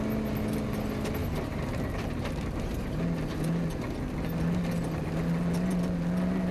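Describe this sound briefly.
Off-road rally vehicle's engine running under load, its pitch climbing and dropping back several times with throttle and gear changes, under rough driving noise and a few sharp knocks.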